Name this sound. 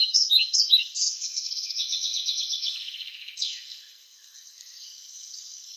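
bird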